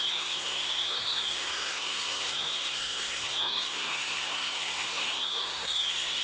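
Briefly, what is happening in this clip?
Circular saw on a guide rail ripping an oak board lengthwise.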